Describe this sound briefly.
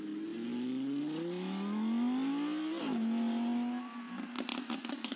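V10 supercar engines, an Audi R8 V10 Plus and Lamborghini Gallardo and Huracán Spyders, accelerating hard. The pitch climbs and drops several times as the gearbox upshifts quickly.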